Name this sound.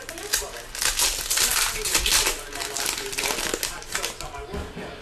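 packaging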